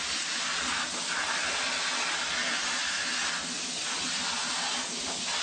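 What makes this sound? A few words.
running water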